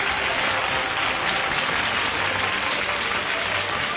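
Studio audience applauding, a steady dense clatter of many hands clapping.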